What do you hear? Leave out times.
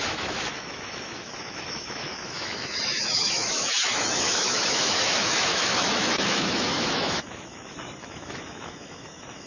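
Carrier-based fighter jet engines passing close during approaches and landings.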